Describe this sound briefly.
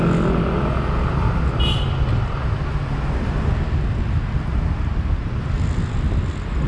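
Car driving through city traffic: a steady rumble of engine and road noise, with other vehicles passing.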